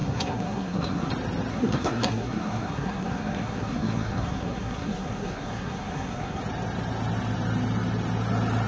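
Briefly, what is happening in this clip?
Diesel engines of a Caterpillar excavator and a waiting dump truck running steadily.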